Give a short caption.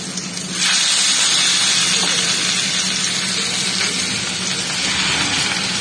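Food frying in hot oil in a pan, a steady sizzle.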